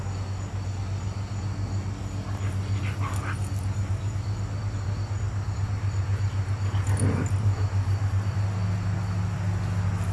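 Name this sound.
dog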